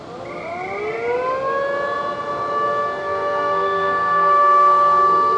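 A siren winding up: several tones glide up together in pitch over a second or two, then hold as a steady chord that grows louder toward the end.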